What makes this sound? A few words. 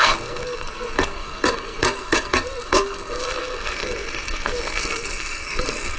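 stirring food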